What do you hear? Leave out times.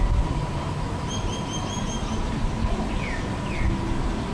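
Common myna calling.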